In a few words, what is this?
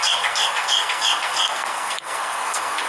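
parrot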